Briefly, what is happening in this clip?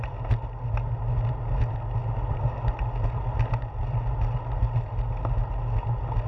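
Steady low rumble of a bicycle riding on a concrete path, heard through a handlebar-mounted GoPro Hero 4: road vibration and wind on the camera, with scattered light clicks.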